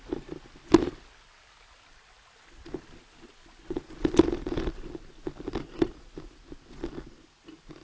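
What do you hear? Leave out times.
Bicycle clattering and knocking in irregular bursts, as when riding over a rough dirt trail. There are sharp knocks.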